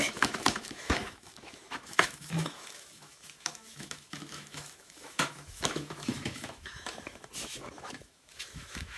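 Scattered clicks, knocks and rustles of things being handled close up, with a quiet voice now and then.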